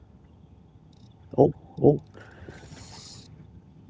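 Fishing reel giving out a steady high buzz for about a second as line is pulled off: a fish has taken a bait.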